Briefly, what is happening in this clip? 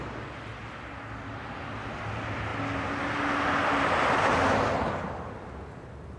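Street traffic.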